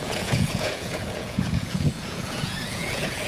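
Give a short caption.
Radio-controlled monster trucks racing over dirt and wooden ramps: small motors running and tyres churning the dirt, with several sharp knocks as they hit and bump over the track.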